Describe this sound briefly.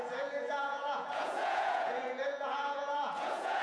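Large crowd of men chanting a Shia mourning lament (latmiya) in unison, a sung phrase repeating over and over.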